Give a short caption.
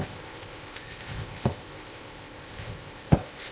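Kitchen items being handled: four light knocks and clicks.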